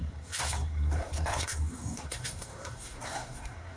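Stiff printed cards and paper being handled, with short rustles and flicks and one sharp snap about half a second in, over a faint low hum.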